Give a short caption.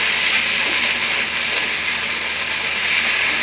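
Chilli paneer with onion and capsicum sizzling steadily in a hot frying pan while a spatula stirs it through the sauce.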